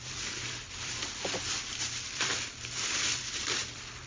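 Plastic shopping bags and packaging rustling and crinkling in several short bursts as items are rummaged through and moved.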